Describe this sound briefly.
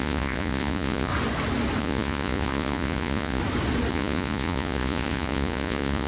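Fountain water falling and splashing in a steady, unbroken stream.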